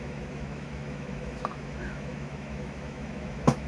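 Low steady room hum as fine protein powder is tipped from a plastic scoop into a plastic shaker cup, with a faint click about one and a half seconds in and a single sharp tap near the end.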